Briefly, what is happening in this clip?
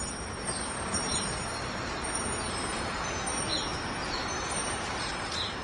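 Wind chimes tinkling irregularly, high ringing notes struck again and again and overlapping as they ring on, over a steady rushing background noise.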